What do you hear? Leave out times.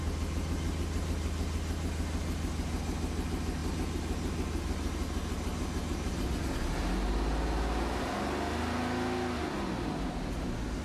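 Twin-turbo Jaguar V12 idling steadily at about 800–900 rpm, with its ignition timing freshly corrected on a Megasquirt engine management system.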